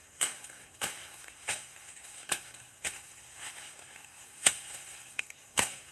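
A hand tool chopping at the ground and undergrowth: a series of sharp single strikes, roughly one every half second to a second, slightly irregular.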